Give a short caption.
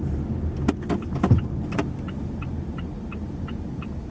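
Steady engine and tyre rumble heard from inside a car driving slowly.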